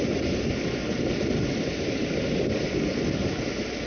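Low, steady rumble of a distant 060-DA diesel-electric locomotive hauling a freight train toward the camera, with wind buffeting the microphone.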